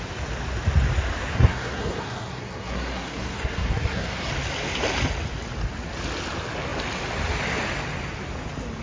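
Small lake waves washing against shoreline rocks, rising and falling in soft swells, with wind rumbling on the microphone in gusts about half a second in.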